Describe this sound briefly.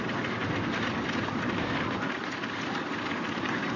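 Footfalls of a large pack of runners on a road.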